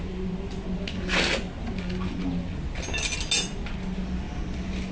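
Motorcycle front wheel spun by hand: a brushing swish, then a short metallic scrape and clink about three and a half seconds in as the brake disc rubs the pads. The brake is dragging because the caliper pistons do not move together.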